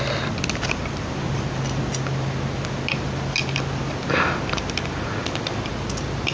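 Plastic Lego bricks clicking and tapping as they are handled and pressed onto a baseplate, a dozen or so faint irregular clicks over a steady low hum.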